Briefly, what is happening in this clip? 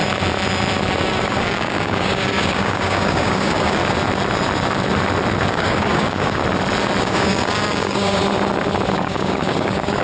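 A quadcopter's electric motors and propellers running steadily, heard from the camera carried on the drone.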